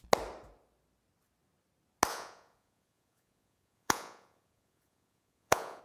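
A sarcastic slow clap by one person: four single hand claps, evenly spaced a little under two seconds apart, each trailing off in an echo.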